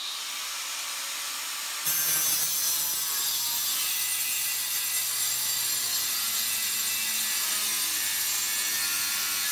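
Angle grinder cutting through the steel drum-brake dust shield on a rear axle. It runs for about two seconds, then gets louder as the wheel bites into the metal, and keeps cutting steadily.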